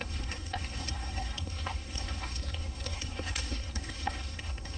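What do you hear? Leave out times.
Campfire cooking.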